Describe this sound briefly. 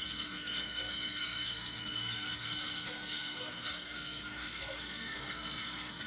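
Station platform departure bell ringing loudly and without a break: the warning that the train's doors are about to close before it leaves.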